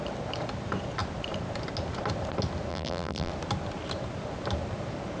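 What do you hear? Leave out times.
Small, irregular metal clicks and ticks of a precision screwdriver driving tiny screws into a laptop's screen hinge.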